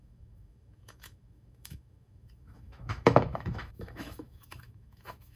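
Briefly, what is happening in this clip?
Paper and cardboard packaging tearing and rustling as a braided charging cable is unwrapped from its cardboard holder, with many small sharp clicks and taps.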